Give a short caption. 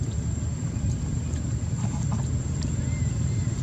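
Outdoor background ambience.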